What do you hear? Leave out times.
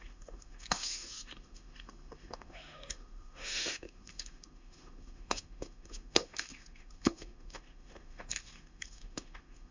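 Someone eating fried rice: chewing with many sharp clicks and short scrapes.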